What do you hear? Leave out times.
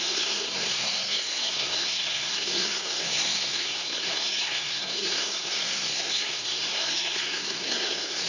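Capsule Plarail wind-up toy engine (Painted Thomas) running on plastic track: a steady clockwork whir with its plastic wheels rattling over the rails.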